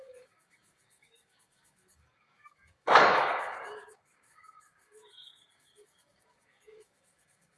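A single sudden loud bang about two and a half seconds in, fading away over about a second.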